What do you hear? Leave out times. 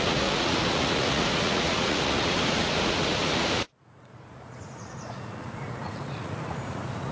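Waterfall water rushing steadily.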